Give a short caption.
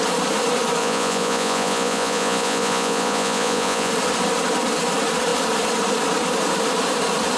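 A mountain stream pouring down a small cascade and splashing over boulders close to the microphone: a steady rushing of water.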